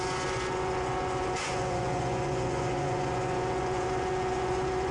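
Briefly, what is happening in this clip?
Tractor-driven grinder-shredder running at speed with a steady high whine over the tractor engine's drone. Several short harsh bursts come and go as palm fronds are fed into the chute and chopped.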